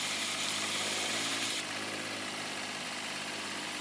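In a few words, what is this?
engine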